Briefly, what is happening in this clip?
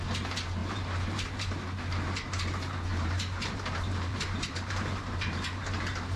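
Old diesel engine running steadily and driving a flour mill's line shaft. Its flat belts and pulleys whir and tick, over a constant low hum.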